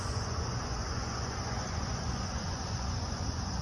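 A faint, steady insect chorus, like field crickets, with a low rumble underneath.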